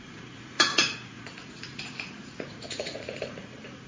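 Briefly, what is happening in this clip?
Metal measuring spoons clinking against a saucepan as cornstarch is spooned in.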